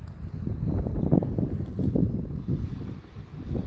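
Wind buffeting the microphone: an uneven low rumble that swells and dips in gusts.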